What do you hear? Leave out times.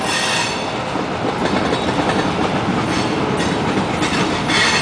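Freight cars of a long CSX train rolling past: a steady clatter of wheels over the rail joints, with several brief high-pitched metallic squeals.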